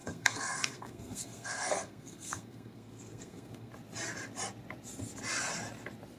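Hands pressing a crumbly flour, butter and chopped-peanut crust into the bottom of a metal cheesecake pan: soft rubbing and scraping in several short spells, with a few light taps.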